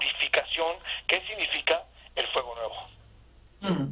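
A person talking in a thin, narrow-band voice like speech heard over a telephone line; the talking stops about three seconds in.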